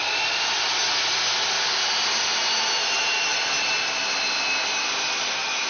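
Kobalt miter saw running and cutting through a pressure-treated 4x4 post: a steady motor whine over a dense rasping hiss of blade in wood. The whine dips slightly in pitch midway through the cut and climbs again near the end.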